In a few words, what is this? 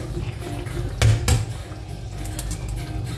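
egg cracking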